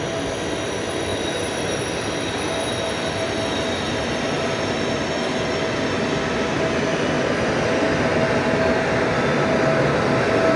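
A train approaching along the tracks: a steady rolling rumble that grows slowly louder, with a steady whine above it.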